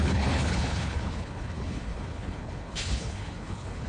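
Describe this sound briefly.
Norfolk Southern diesel freight locomotive passing close by.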